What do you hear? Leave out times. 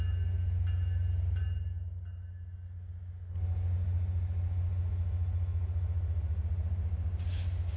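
VIA Rail passenger cars rolling past close by with a heavy rumble and rhythmic wheel clatter.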